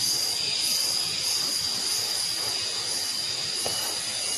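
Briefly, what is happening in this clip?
Insect chorus.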